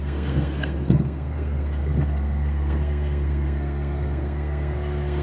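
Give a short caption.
Bobcat compact track loader's diesel engine running steadily with a hydraulic whine as the bucket pushes crusher run gravel, with several bursts of gravel scraping under the bucket.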